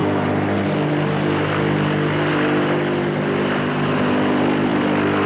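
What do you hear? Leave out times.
Convair XFY-1 Pogo's turboprop engine and contra-rotating propellers running with a steady drone.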